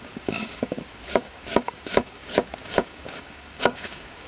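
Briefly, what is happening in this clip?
Large kitchen knife chopping vegetables (carrot, red chili, green onion) on a wooden cutting board.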